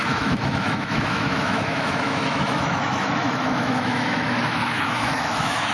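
Steady drone of a Chevy truck's engine and tyres at highway speed, heard from inside the cab.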